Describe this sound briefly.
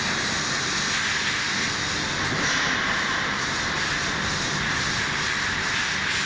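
Steady din of machinery on a steel-tube production floor: a constant hissing roar with a low rumble underneath.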